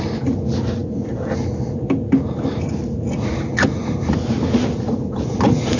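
A few light clicks and scrapes as a throttle slide is lowered into a snowmobile carburetor body and its cap is started on the fine threads. A faint steady hum runs underneath.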